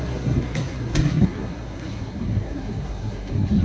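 Wind rumbling on the microphone, with faint street background and a few soft knocks.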